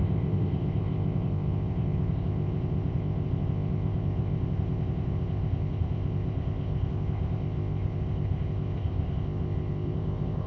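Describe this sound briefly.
Mack semi truck's diesel engine running steadily under way, a loud even drone.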